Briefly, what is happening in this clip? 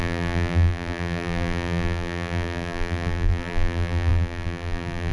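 Steady road and engine rumble inside a moving car's cabin, heaviest in the low end and without breaks.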